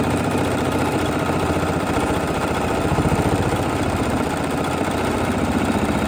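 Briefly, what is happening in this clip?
Electric sewing machine running fast without a pause, its needle stitching a seam through two layers of cotton fabric in a fine, even, rapid rhythm.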